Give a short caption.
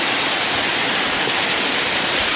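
Waterfall pouring into a pool: a steady rushing hiss that grows gradually louder.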